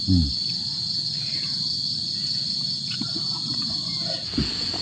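Insects chirring in a steady, high-pitched, pulsing chorus.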